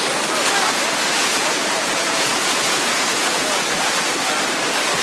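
Bluefin tuna trapped in an almadraba net thrashing their tails, churning the water into continuous, dense splashing.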